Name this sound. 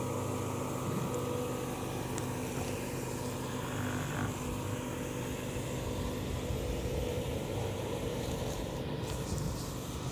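robotic lawn mower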